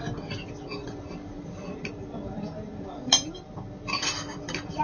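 Spoons and forks clinking and scraping on dinner plates as people eat, with one sharp clink about three seconds in.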